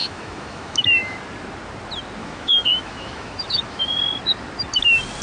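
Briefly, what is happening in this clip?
Wild birds calling on the tundra.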